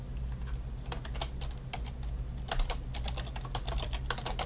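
Computer keyboard typing: irregular key clicks in short bursts, over a steady low electrical hum.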